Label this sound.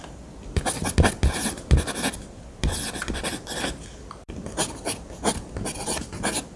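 pencil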